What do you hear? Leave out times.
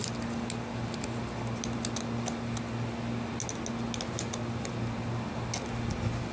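Small, irregular clicks and ticks of a screwdriver driving the remaining cover-plate screws into a ZF 5HP19 transmission valve body, some in quick runs of several clicks. A steady low hum runs underneath.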